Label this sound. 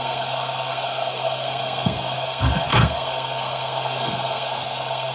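fan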